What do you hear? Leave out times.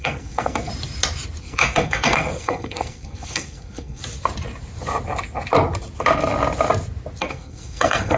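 Screwdriver clicking, tapping and scraping against metal down in a small-block Chevy's distributor bore, in irregular clusters of sharp clinks with pauses between, as the oil pump drive is turned to line up with the new HEI distributor's shaft. The distributor is not yet seated.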